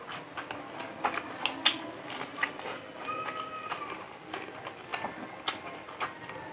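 Eating rice and curry by hand from a stainless steel plate: fingers mixing and scooping the rice make scattered small clicks and taps, with mouth sounds of eating in between.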